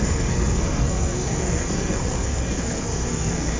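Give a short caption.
Small passenger ferry's diesel engine running steadily as the boat comes alongside the pier.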